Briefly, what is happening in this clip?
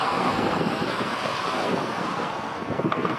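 Wind buffeting the microphone: an uneven, gusty rush with low fluttering thumps.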